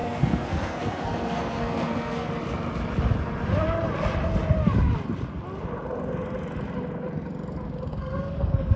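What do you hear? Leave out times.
Arrma Zelos 48 twin-motor brushless RC catamaran running fast on an 8S battery: an electric whine whose pitch falls and rises with the throttle, over the hiss of spray.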